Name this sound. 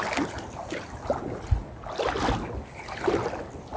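water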